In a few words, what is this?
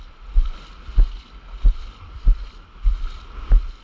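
footsteps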